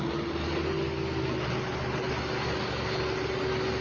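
Diesel engines of Sonalika tractors running under load as they haul a trailer through deep mud, a steady engine drone with a constant tone over it.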